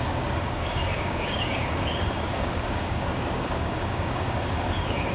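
A songbird calling off-picture, twice: each a short phrase of brief high notes stepping between two pitches. Behind it is a steady low outdoor rumble, with a single sharp click just after the start.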